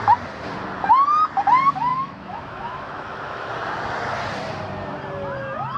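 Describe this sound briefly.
Police car sirens sounding as a column of cruisers passes, overlapping one another.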